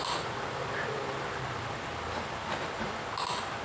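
Computer mouse clicking: a quick double click about a quarter second in and another about three and a half seconds in, with near silence between.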